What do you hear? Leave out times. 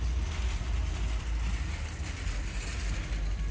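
Car traffic: a steady low engine rumble.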